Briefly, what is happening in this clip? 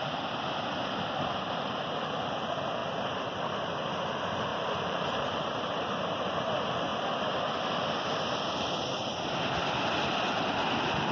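River water rushing over rocky rapids, a steady roar of white water.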